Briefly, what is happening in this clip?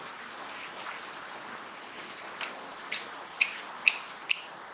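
Close-miked wet eating sounds from a mouthful of rice and mutton curry.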